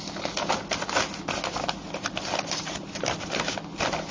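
Irregular light clicking and tapping, several clicks a second, typical of typing on a keyboard, over a steady low hum.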